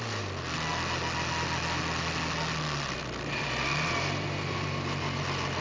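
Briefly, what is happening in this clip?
A Mini's four-cylinder engine under way on the track, heard from inside the car.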